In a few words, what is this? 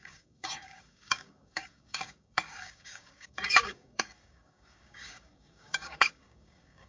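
slime stirring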